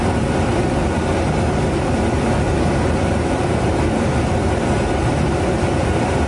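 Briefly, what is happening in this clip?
Steady in-flight noise of a KC-135 Stratotanker aerial refueling tanker: a constant drone of engines and rushing air with a few faint steady tones, unchanging and unbroken.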